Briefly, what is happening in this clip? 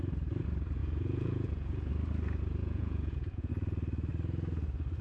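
Dirt bike engine running while riding on a rough, muddy track.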